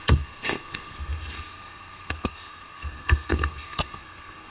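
Computer keyboard keys clicking as a command is typed: irregular keystrokes, a few of them louder, the loudest near the start and about three seconds in.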